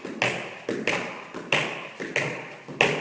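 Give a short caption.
Tap shoes striking the floor as a dancer performs a tap combination.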